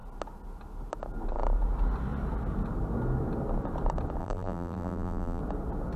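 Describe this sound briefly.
A car driving, heard from a dashcam inside the cabin: a steady low road and engine rumble with scattered clicks and rattles.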